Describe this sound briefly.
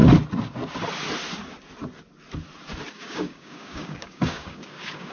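Chunks of freshly sawn firewood being dropped and stacked into a plastic sled: a series of irregular wooden thunks and knocks, with rustling and handling noise between them.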